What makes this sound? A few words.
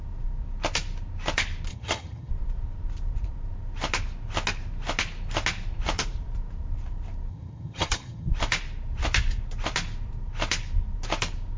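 airsoft gun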